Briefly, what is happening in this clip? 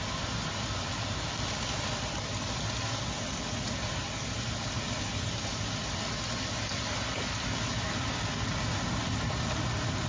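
Steady hum and hiss of a stove with shredded cabbage cooking in a wok.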